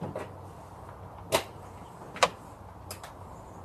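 Hand tools being picked up and handled: about five separate sharp clicks and knocks of metal tools and sockets, the loudest about one and a half and two and a half seconds in, over a faint steady hum.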